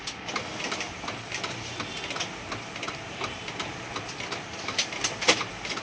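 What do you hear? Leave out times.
Epson L8050 inkjet printer printing directly onto a PVC card.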